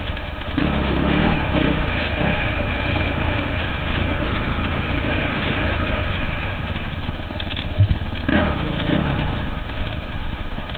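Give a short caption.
Off-road dirt bike engine, its pitch rising and falling with the throttle as it rides a rough trail.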